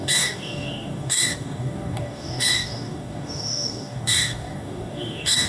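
Fledgling common ioras calling: five short chirps spaced a second or so apart, with two thin, steady whistles between them.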